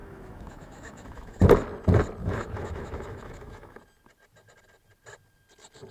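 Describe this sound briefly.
RC Corsair model plane rolling with a low rumble.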